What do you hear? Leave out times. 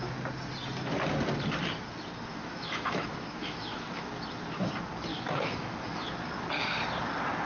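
Wooden sewing machine cabinet being dragged and lifted out of a pickup truck bed, with a series of knocks and scrapes of wood against the bed.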